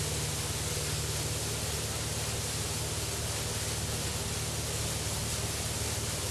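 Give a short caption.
Speedboat's engine running steadily at towing speed under a constant rush of noise from the churning wake and the air past the boat.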